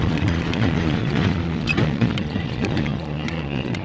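Light clicks and knocks of a chainsaw's metal cylinder being handled and seated on the crankcase, over a steady low background rumble.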